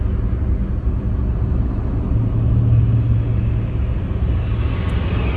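Steady low rumble of a car's engine and road noise heard from inside the cabin while crawling in slow city traffic, with a brief rise of tyre hiss from a car passing alongside near the end.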